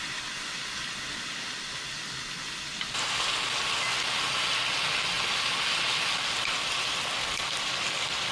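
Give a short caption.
Food sizzling in a frying pan.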